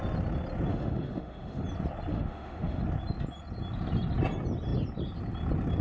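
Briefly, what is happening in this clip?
Farm tractor's diesel engine running under load as it manoeuvres while handling plastic-wrapped silage bales with front and rear bale forks.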